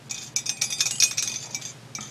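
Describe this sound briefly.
Metal earrings and bangles clinking and jingling against each other as they are handled on a display.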